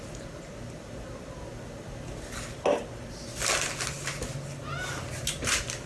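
Objects handled on a kitchen countertop: one sharp knock about two and a half seconds in, then a few soft rustles of paper.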